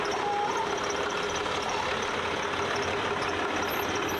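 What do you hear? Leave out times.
Steady, dense vehicle and engine noise.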